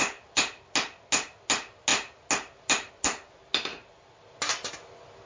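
Hand hammer striking a steel billet on an anvil to straighten it, in a steady run of ringing blows about two and a half a second. The run stops about three and a half seconds in, with two more spaced-out blows after it.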